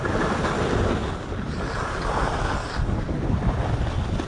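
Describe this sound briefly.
Wind rushing over a chest-mounted action camera's microphone while skiing fast, mixed with the hiss and scrape of skis on groomed snow.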